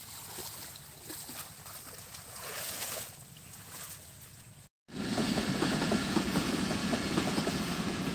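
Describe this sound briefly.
Shallow pond water sloshing and splashing as hands push through and pull at floating water hyacinth.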